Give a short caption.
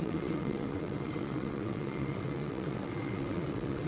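A steady mechanical hum runs throughout.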